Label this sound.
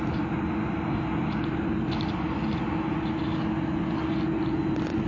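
wind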